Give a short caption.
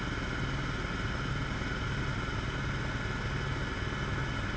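Helicopter in flight heard from inside the cabin: the steady drone of the rotor and engine, with a steady high whine over a low pulsing throb.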